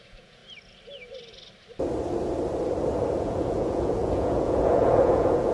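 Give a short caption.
A run of short outdoor animal clips with sudden cuts between them.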